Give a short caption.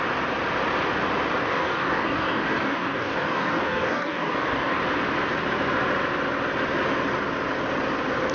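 Peterbilt semi truck's diesel engine idling steadily, heard up close, with a few brief high-pitched ticks.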